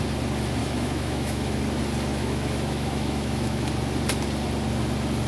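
Steady low hum and hiss of running background machinery, with a couple of faint light clicks.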